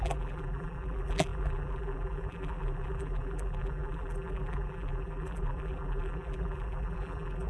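Scattered computer keystrokes and clicks, one every half second or so, as text is typed and corrected, over a steady low hum.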